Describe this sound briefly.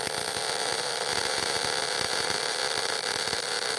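MIG welding arc from a synergic inverter welder feeding 1 mm steel wire under mixed shielding gas, laying a fillet weld on 5 mm steel plate.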